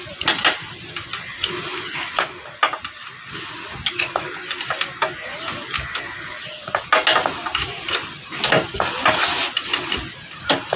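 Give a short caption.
Irregular metallic clicks and clinks of a 10 mm ring spanner working a nut on a motorcycle gear-shift lever, tightened a little at a time.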